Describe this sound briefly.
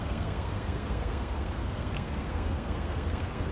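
Storm wind and rough surf washing against a rock jetty: a steady, noisy roar with deep wind rumble on the microphone.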